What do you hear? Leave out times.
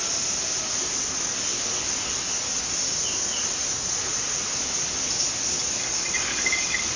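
Crickets chirping in a steady high chorus.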